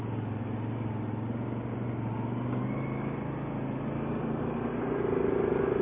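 ATV engine running steadily under way on a trail, its note rising near the end as it speeds up.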